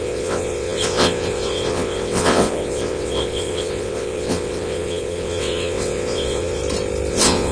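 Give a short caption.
Plastic and wire parts of a hamster cage being handled and fitted together: scattered clicks and knocks.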